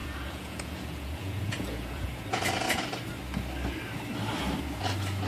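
A few light clicks and knocks from an Underwood Noiseless typewriter being handled and tipped over, with the loudest cluster about two and a half seconds in and another near the end.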